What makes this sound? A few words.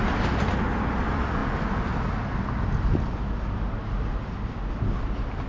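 traffic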